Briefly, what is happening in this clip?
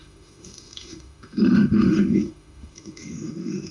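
Close-miked wet eating sounds: a fork working into a sauce-covered minced-meat cutlet, with soft chewing.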